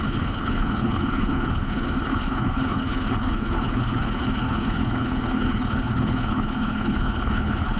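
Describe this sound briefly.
Motorcycle engine running at a steady cruise, mixed with wind and tyre-on-road noise.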